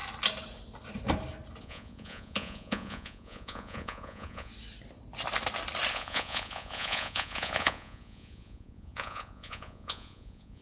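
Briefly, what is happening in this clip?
Small metallic clicks, clinks and rattles of new wheel bolts and a socket being turned by hand into a BMW 750i's wheel hub, with a few sharper knocks of metal on metal.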